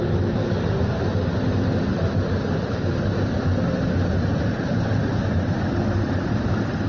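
River water rushing over rocks in shallow rapids: a steady, even rush of white water.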